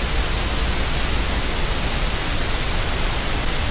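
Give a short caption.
Steady, loud static hiss from the nest camera's audio feed, even and unchanging, with no bird calls or other sounds standing out.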